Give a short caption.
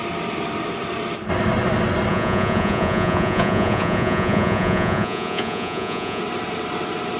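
Steady machine hum with several fixed tones over a low rumble.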